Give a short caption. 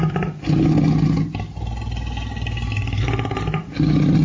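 A lion roaring.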